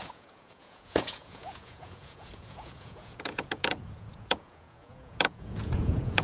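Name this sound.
wood knocks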